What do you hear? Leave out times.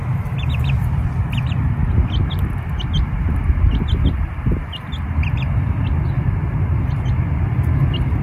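Chickens making many short, high peeps while scratching and pecking for food, scattered irregularly over a steady low rumble.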